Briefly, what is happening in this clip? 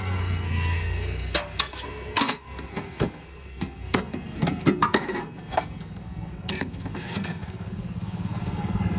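Stainless steel pots, lids, plates and a ladle clinking and knocking again and again as food is served at a street dosa cart. Passing traffic rumbles underneath, swelling and fading a few times.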